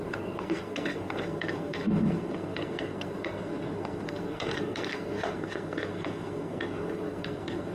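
Utensil clicking and scraping against a mixing bowl as cake batter is scooped into a silicone mould: a run of small sharp clicks, with one louder knock about one and a half seconds in.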